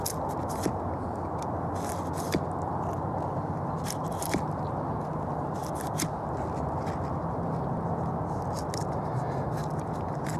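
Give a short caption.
Gerber knife blade cutting and shaving bark off a split birch log: irregular sharp scrapes and cracks as the blade bites into and peels the bark, over a steady background hiss.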